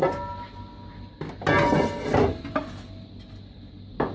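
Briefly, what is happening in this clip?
Stainless steel bowl and pots clanking against each other and the kitchen counter.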